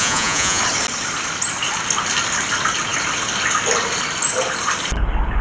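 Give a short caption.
Steady rush of running spring water.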